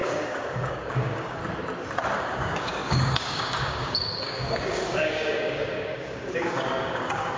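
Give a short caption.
Table tennis rally: the ball clicking off the bats and the table in quick, irregular succession.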